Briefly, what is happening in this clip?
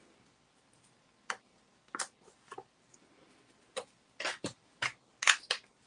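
Light clicks and crackles of paper handling, as small foam adhesive squares (mini dimensionals) are peeled off their backing sheet and pressed onto small cardstock pieces.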